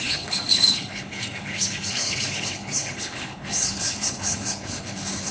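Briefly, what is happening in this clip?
Hand-held duct-board cutting tool pushed along a foil-faced duct panel.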